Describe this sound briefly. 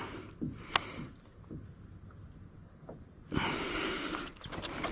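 Handling noise.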